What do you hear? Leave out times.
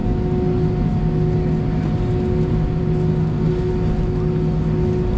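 Steady hum inside the cabin of an Airbus A319 taxiing, its engines and air conditioning holding a few constant tones over a low rumble with no change in power.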